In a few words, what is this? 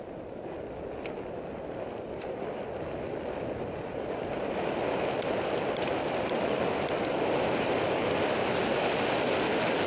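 wind noise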